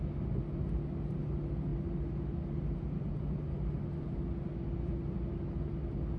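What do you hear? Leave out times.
Airbus A319 taxiing, heard inside the cabin: the jet engines at low taxi power make a steady drone with a deep rumble and a steady mid-pitched hum.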